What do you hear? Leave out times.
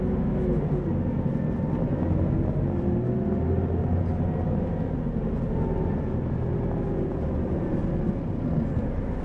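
Isuzu Erga Mio (2PG-LV290N3) city bus running on the road, its four-cylinder diesel engine steady underneath. The engine's pitch rises and falls again and again as the bus accelerates and eases off.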